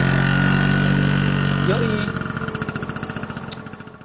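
Motor scooter engine pulling away. A steady engine note holds for about two seconds, then changes into a pulsing putter that fades out.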